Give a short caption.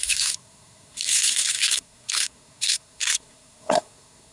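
Close-up handling of makeup tools and containers.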